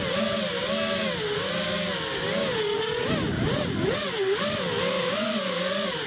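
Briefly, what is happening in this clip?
FPV quadcopter's electric motors and propellers buzzing, heard close up from its onboard camera, the pitch swooping up and down constantly with the throttle.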